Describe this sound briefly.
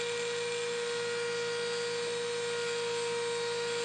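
A Dremel rotary tool driving a diamond-plated cutting wheel through a flex-shaft pen attachment, running with a steady whine.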